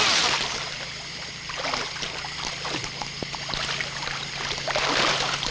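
Water splashing in a shallow creek: a loud splash at the start, then quieter sloshing and dripping, with more splashing near the end.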